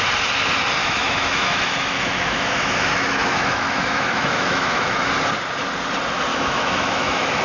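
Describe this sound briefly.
Narrow-gauge train of open wooden passenger cars rolling past with steady wheel-on-rail noise.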